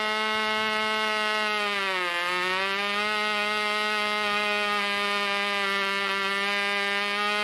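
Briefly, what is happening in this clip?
Cox .049 Babe Bee single-cylinder two-stroke glow engine running flat out on a 6x3 prop at about 11,000 to 12,000 rpm, a loud, steady, high-pitched buzz.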